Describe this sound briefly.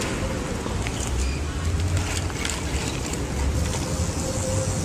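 Outdoor background noise.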